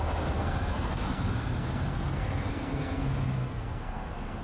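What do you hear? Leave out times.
Diesel engines of loaded logging trucks driving past one after another among other road traffic.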